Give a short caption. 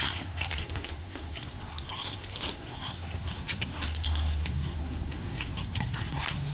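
Close-up chewing and crunching of French fries, with scattered wet clicks and crackles from the mouth.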